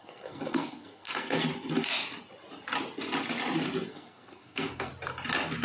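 A plastic toy truck and trailer handled on a tabletop: a string of irregular clicks and knocks of plastic as the trailer's rear ramp drops open.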